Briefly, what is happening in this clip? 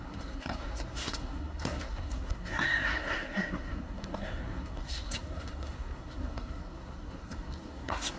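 Tennis balls struck by rackets and bouncing on a hard court during a doubles rally: sharp pops at irregular intervals. Brief calls from players come in between.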